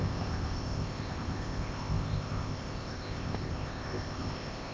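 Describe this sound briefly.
Steady low mechanical hum and rumble, even throughout, with no sudden sounds.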